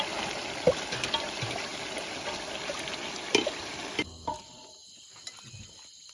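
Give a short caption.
Chunks of meat stir-fried in a hot wok, sizzling loudly while chopsticks knock and scrape against the pan.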